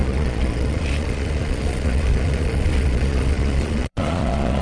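Low, steady rumble of car engines idling in a stopped line of road traffic. The sound cuts out for an instant a little after four seconds in, and a steady engine hum follows.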